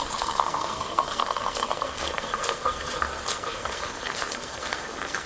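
Liquid being poured into a container, with scattered small splashes and the pitch slowly rising as the container fills.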